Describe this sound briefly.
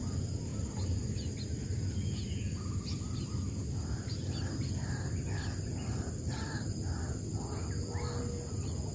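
Scattered bird calls.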